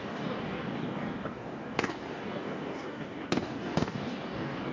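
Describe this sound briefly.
Fireworks display.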